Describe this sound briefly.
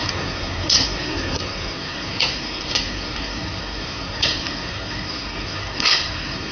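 Close-miked mouth sounds of eating soup by hand.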